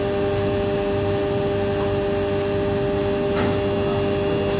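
Steady mechanical hum with one constant tone over a low even noise, unchanging throughout.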